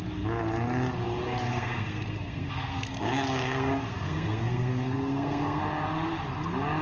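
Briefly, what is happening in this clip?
Car engine being driven hard through a cone slalom, its pitch climbing under acceleration and falling back again and again as the driver lifts and shifts.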